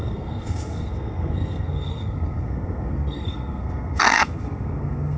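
A Miligold macaw gives a single short, harsh squawk about three-quarters of the way in.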